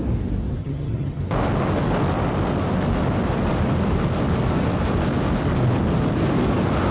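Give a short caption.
Steady rushing roar of tornado winds on storm footage, played over loudspeakers in a lecture hall.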